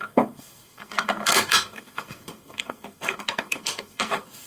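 3D-printed plastic blast-gate disc, fitted with magnets, clicking and clattering against its plastic frame as it is set in by hand. There is a sharp click at the start, a cluster of clacks about one and a half seconds in, then lighter scattered ticks.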